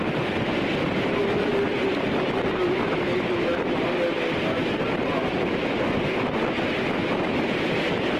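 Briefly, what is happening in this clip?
Steady rumble of a moving passenger train's coaches running along the track, with wind buffeting the microphone held out of an open coach window.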